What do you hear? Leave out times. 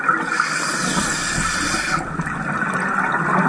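Scuba diver breathing through a regulator underwater.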